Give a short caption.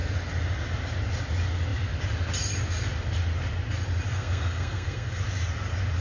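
Union Pacific double-stack intermodal freight train rolling past, a steady low rumble of the cars.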